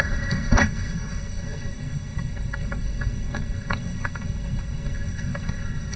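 Small craft pieces being handled and set down on a tabletop: one sharp knock about half a second in, then light, irregular clicks and taps.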